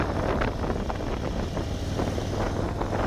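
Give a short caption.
The 2022 Indian Chief Dark Horse's air-cooled Thunderstroke 116 V-twin runs steadily as the bike rides along, with heavy wind buffeting on the camera microphone.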